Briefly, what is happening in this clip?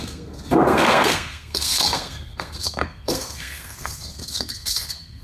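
Sheet-metal chase cap panel being handled and pressed flat after cross-breaking.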